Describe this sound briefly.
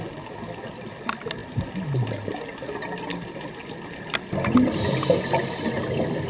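Underwater audio of scuba breathing through a regulator.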